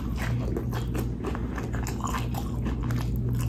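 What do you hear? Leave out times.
Close-miked crunching of Popeyes fried chicken: the crispy breading crackles as the pieces are torn apart by hand and chewed, in many small crunches all through, over a steady low hum.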